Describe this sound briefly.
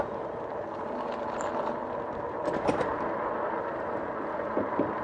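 Riding noise of a 2018 RadRover electric fat-tire bike: a steady hum from its hub motor and tyres rolling.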